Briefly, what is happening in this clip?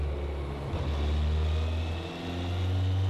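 BMW K1100LT motorcycle's inline four-cylinder engine under way, its pitch rising and falling again and again as the rider accelerates and eases off. It is heard up close from the bike itself.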